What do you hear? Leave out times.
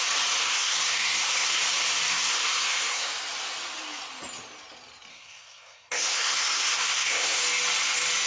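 Scattered clicks and knocks of pipes and tools being handled.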